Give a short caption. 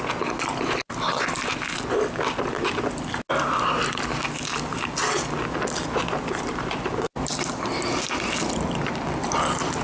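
Close-miked eating sounds: crunchy bites and chewing of burgers and fried food, in short clips joined by abrupt cuts.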